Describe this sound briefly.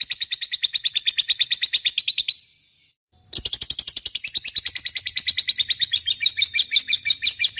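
Peach-faced lovebird singing ngekek: long, high, very fast rattling chatter of rapidly repeated notes.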